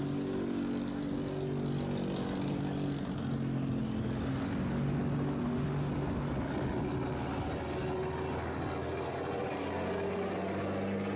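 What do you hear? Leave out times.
Engine of a river barge running steadily, a layered low drone that shifts in pitch.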